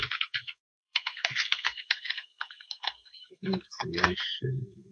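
Computer keyboard typing in quick runs of keystrokes, with a short pause about a second in. A voice speaks a word near the end.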